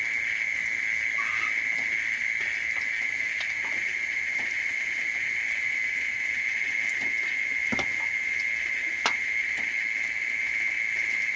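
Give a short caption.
A steady high-pitched buzz that holds one pitch throughout.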